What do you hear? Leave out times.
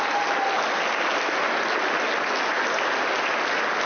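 Audience and cast applauding.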